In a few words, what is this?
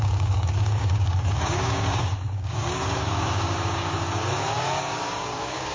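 truck engine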